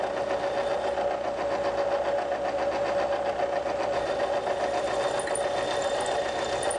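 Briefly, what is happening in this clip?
A motor running steadily with a constant whine, switched on abruptly.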